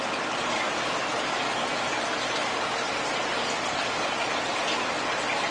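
Aquarium aeration: a steady stream of air bubbles rising and breaking at the water surface, heard as an even bubbling, splashing hiss.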